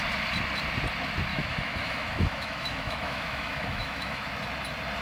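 John Deere 4055 tractor, a six-cylinder turbo diesel, running steadily under load as it pulls a working round baler through the hay, heard from across the field. A few low thumps stand out, the loudest about two seconds in.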